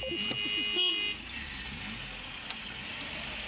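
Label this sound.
car horn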